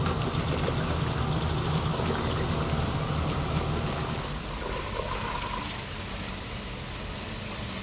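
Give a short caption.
Boat's outboard motor running under power in shallow water, driving the boat up onto its trailer at a ramp and churning up prop wash. A steady engine hum that grows louder for a stretch.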